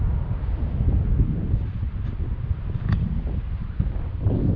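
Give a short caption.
Rushing air of a paraglider in flight buffeting the camera's microphone: a continuous low wind rumble that swells and eases.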